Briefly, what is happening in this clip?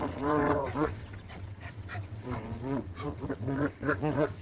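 Canada geese calling while they feed.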